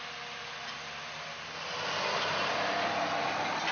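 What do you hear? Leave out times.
Claas Jaguar 970 forage harvester running close by as it chops corn silage: a loud, steady rush of engine, cutting head and blown crop.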